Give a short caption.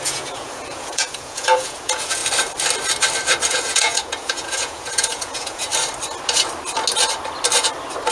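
Scattered sharp metallic clicks and clinks of a screwdriver and small screws against an old bench grinder's metal housing and wheel guard as it is taken apart.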